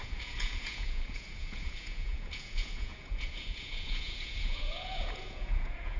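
Muffled rustling and handling noise on a head-mounted GoPro camera as the player moves, with a few faint sharp clicks.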